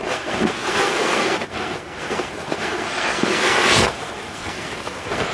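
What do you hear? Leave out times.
A down sleeping bag's nylon shell rustling and swishing as it is taken out of its compression sack and unrolled by hand.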